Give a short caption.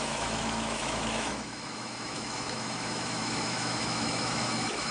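Milling machine with an end mill cutting through a brass padlock body: the spindle motor running steadily with a steady high whine under the noise of the cut.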